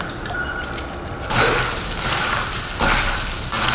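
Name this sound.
mixing bowl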